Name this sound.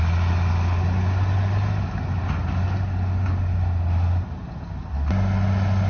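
bulldozer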